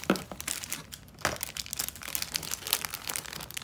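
Plastic wrapping crinkling and crackling as it is handled in the fingers, with a couple of sharper crackles about a third of a second and one and a half seconds in.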